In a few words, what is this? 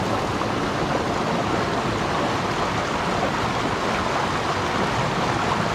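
stream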